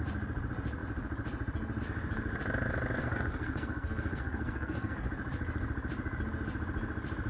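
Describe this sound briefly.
Off-road motorcycle engine running steadily at low revs close by, with a fine rapid pulse.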